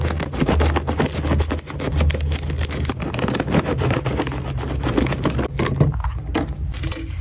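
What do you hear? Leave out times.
Plastic and foil snack packaging crinkling and rustling as it is handled and set into a clear plastic storage container.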